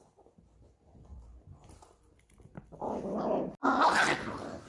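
Chihuahua growling angrily, starting about two and a half seconds in and turning louder and harsher about a second later.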